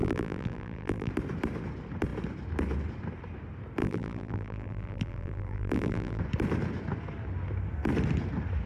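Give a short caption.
Aerial firework shells bursting in a rapid, irregular series of sharp bangs.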